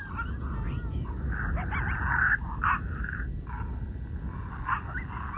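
Repeated wavering yips and howls of coyote calls, rising and falling in pitch, with wind rumbling on the microphone that sets in at the start and is the loudest sound.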